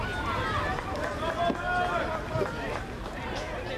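Several voices shouting and chattering over each other on a football sideline, with no single clear speaker.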